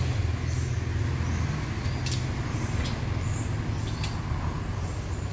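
Steady low background rumble outdoors, with a few faint, sharp high clicks or chirps about two and four seconds in.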